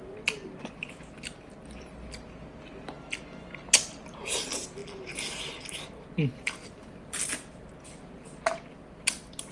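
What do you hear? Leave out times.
Close-up eating sounds: chewing and mouth noises over misua noodle soup and rice, with sharp clicks of a metal spoon against the dish.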